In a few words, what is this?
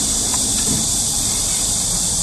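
insects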